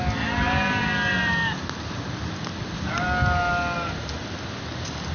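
Livestock bleating twice: a long call of about two seconds, then a shorter one of about a second.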